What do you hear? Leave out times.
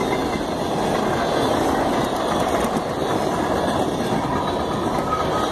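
Freight train cars rolling steadily past: a continuous rumble and rush of steel wheels on rail.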